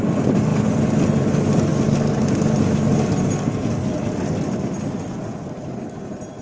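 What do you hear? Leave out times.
CNG auto-rickshaw engine running, heard from inside the open cabin, with a steady low drone.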